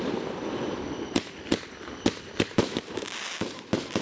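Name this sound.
fireworks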